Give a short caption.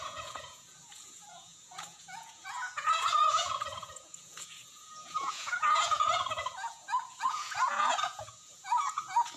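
Domestic turkeys calling.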